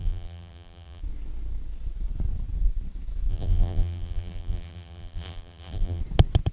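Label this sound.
handling noise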